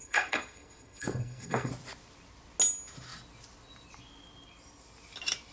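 Small metal parts of a golf-cart carburetor clicking and clinking as it is taken apart by hand: a handful of scattered clicks, with one brighter ringing clink about two and a half seconds in.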